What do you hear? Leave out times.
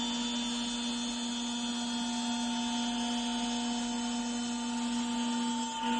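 CNC wood router's spindle running at speed while its bit routes an outline into a wooden board.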